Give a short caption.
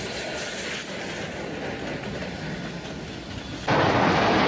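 Freight train rolling past with a steady, noisy rumble.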